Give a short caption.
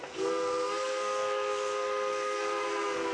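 Steam locomotive's multi-note chime whistle blowing a series of long blasts.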